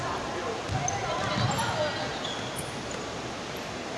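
A basketball bouncing on a gym floor during a game, a few dull thumps, with short high sneaker squeaks on the court.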